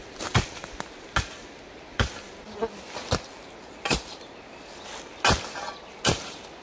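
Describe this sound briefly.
Axe chopping wood.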